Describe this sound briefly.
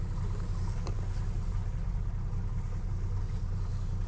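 Motorboat engine running steadily, a low rumble with no change in pitch.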